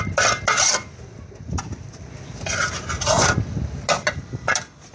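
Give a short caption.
Metal spatula scraping and knocking against an empty metal wok in quick runs of strokes, clearing out leftover bits of fried noodles.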